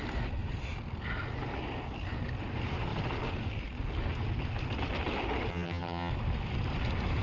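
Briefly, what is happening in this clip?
Wind buffeting a GoPro's microphone as a mountain bike rolls down a dirt singletrack, with tyre noise on the dirt and frequent clicks and knocks from the bike rattling over bumps.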